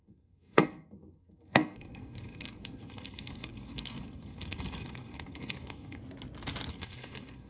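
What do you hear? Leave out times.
Chef's knife chopping on a hinoki wood cutting board.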